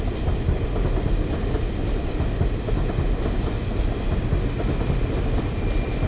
Construction sound, Bird sound, On the river bank, Train passing, Dog barking, Garbage truck arrives, traffic sound
Binaural recordings, Sony PCM D100+ Soundman OKM II